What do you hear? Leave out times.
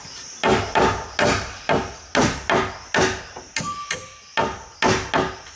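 Hammer driving steel nails into rough wooden planks.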